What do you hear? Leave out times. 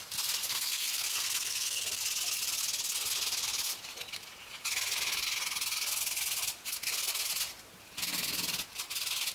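Hand sanding of a bare die-cast metal model truck body with abrasive paper.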